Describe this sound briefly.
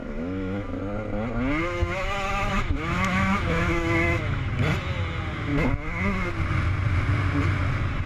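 Motocross bike engine heard from the rider's helmet camera.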